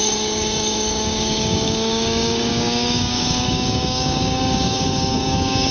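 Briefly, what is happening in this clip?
Align T-Rex 600 nitro RC helicopter's glow engine and rotors spooling up.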